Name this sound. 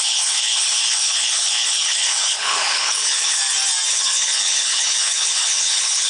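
angle grinder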